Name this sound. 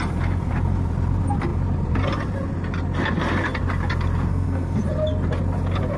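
backhoe loader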